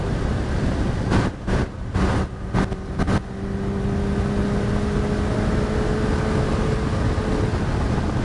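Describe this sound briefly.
Honda CBR 600 F4i's inline-four engine running at steady cruising revs while riding, its note slowly climbing in pitch, under heavy wind rumble on the camera microphone.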